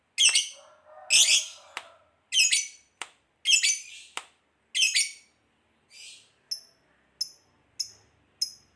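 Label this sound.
lovebird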